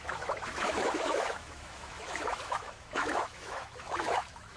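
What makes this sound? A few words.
water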